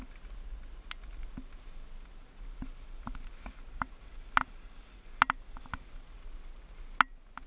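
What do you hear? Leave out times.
Skis running over slushy, tracked spring snow.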